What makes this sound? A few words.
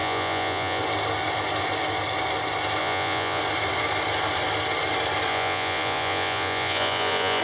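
planer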